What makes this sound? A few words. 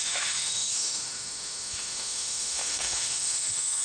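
insects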